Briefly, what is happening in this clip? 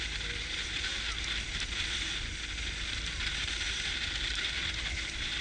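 Steady rush of wind and water past an inflatable boat moving over choppy sea, a constant hiss with a low rumble underneath and a few light clicks.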